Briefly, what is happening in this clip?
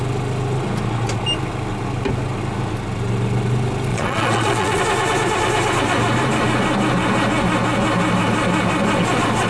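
Caterpillar 3126 MUI diesel engine being cranked on the starter.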